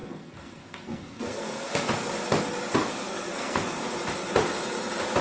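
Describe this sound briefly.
Large sheets of paper being shaken and crumpled by hand, crinkling.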